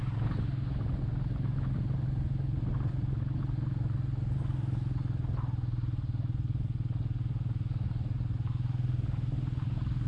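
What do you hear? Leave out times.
Royal Enfield Meteor 350's single-cylinder engine running steadily while riding.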